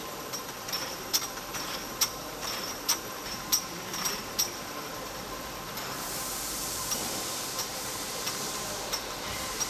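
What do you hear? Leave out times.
Aerosol can filling machine running, with sharp clicks and knocks at irregular intervals as cans are indexed around the star wheel.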